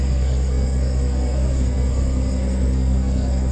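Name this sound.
ambience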